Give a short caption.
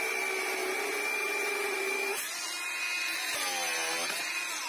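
Cordless angle grinder cutting through a steel strip under heavy pressure, the motor running at a steady high whine.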